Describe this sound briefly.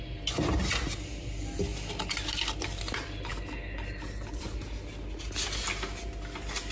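Handling noise while unpacking a stainless steel pressure cooker.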